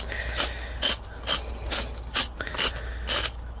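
Hand-twisted salt grinder grinding salt over raw steaks: a dry, crunching rasp with each turn, about two to three strokes a second. The grind is fine.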